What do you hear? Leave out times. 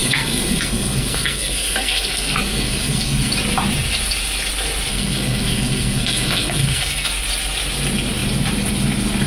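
Fish pieces shallow-frying in hot oil in a kadhai, a steady sizzle. A flat metal spatula scrapes and clicks against the pan now and then, with several sharp clicks.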